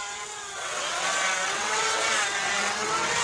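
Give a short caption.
Power saw running and ripping lengthwise through a large wooden slab.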